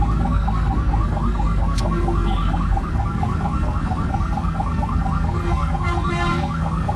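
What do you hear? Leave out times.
Ambulance siren heard from inside the moving ambulance over steady engine and road noise.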